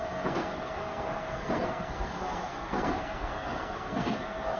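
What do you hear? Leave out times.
Nankai 2300 series electric train running, heard from inside the car.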